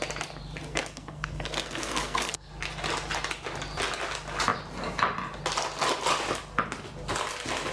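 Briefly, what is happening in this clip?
Clear zip-lock plastic bags crinkling and rustling as they are handled and opened, with irregular sharp crackles throughout.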